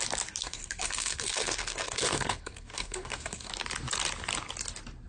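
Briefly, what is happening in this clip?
Wrappers of 2019 Topps Allen & Ginter baseball card packs being torn open and crinkled in the hands.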